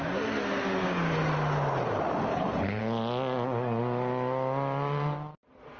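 Rally car engine at full throttle, its pitch climbing, dipping briefly about two seconds in, then climbing again. It cuts off suddenly about three-quarters of the way through, and a quieter engine follows.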